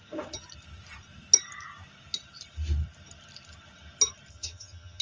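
Metal spoon clinking against a glass bowl while raw chicken pieces are mixed in a wet spice marinade: several short, sharp clinks at uneven intervals, with a soft dull knock about halfway through.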